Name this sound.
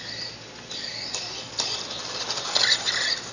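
RC truck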